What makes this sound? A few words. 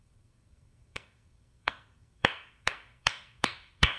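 hand claps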